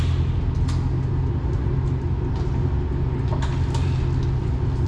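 Steady low rumble of a moving car, road and engine noise heard from inside while riding, with a few faint knocks; it cuts off abruptly at the end.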